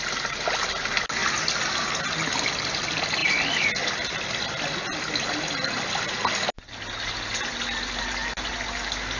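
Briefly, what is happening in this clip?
Water pouring from inlet pipes into a concrete koi tank, a steady splashing trickle.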